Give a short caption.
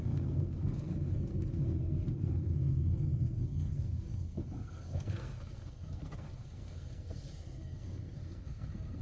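A car driving, heard from the moving car: a steady low rumble of engine and road noise that grows louder and softer a few times.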